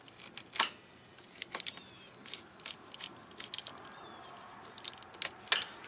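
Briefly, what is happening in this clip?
Pliers and metal and plastic fittings clicking and clinking while a car's intercooler is freed from its mounts and hose clamps. The clicks are scattered and irregular.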